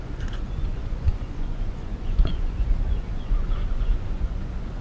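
Outdoor background: a low steady rumble with faint high bird chirps, a soft thump about a second in and a sharp click a little later.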